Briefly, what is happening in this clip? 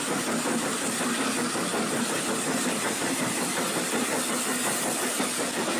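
Austerity 0-6-0 saddle tank steam locomotive pulling away with its train, exhaust chuffing in an even rhythm of beats over a hiss of steam.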